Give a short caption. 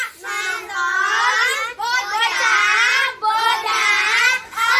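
A group of young girls singing together.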